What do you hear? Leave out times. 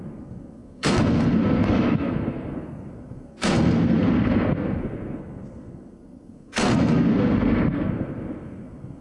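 Ikon Weapons G223 pistol, a Micro Galil-pattern 5.56×45mm pistol with an 8.3-inch barrel, firing single shots.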